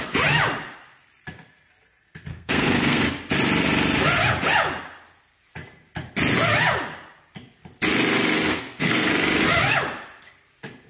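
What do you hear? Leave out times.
Air tool running Torx bolts out of the cam cap on a Subaru EJ25 cylinder head, in about a dozen short rattling bursts. Each burst winds down as the trigger is let go. The tool is about ten years old, and the mechanic says it is getting a little old and has seen better days.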